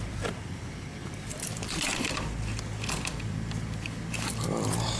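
Hands handling a car's interior: faint clicks and rustles over a steady low hum, with a short burst of clicking and rustling about two seconds in.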